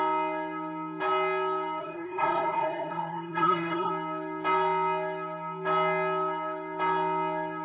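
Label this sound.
church bell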